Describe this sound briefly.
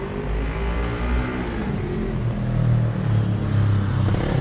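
A motor vehicle driving by on the street.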